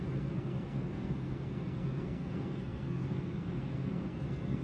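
Steady cabin noise inside a Boeing 747-8 upper deck on the ground: an even rush of air with a constant low hum, unchanging throughout.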